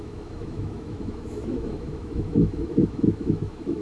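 Pen writing on notebook paper: a quick run of short strokes in the second half, over a low steady rumble.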